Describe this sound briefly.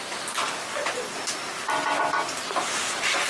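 Scattered light clicks and knocks of kitchen utensils and dishes over a faint steady hiss.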